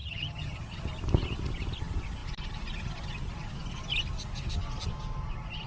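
A crowd of caged budgerigars chirping and chattering, many short, high calls overlapping, over a low rumble with a single thump about one and a half seconds in.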